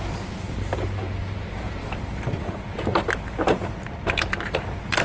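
Scattered small clicks and taps as a camper's power-cord plug is handled and connected to a socket under a pickup's rear bumper, the sharpest click about five seconds in, over a steady low hum.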